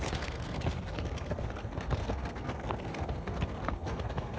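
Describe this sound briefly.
Wind buffeting a microphone held out of a moving vehicle's window, a steady heavy rush with road and engine noise underneath.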